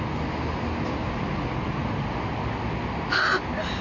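Steady street ambience with a low traffic hum. About three seconds in, a single loud, harsh call cuts through, followed by a fainter short one.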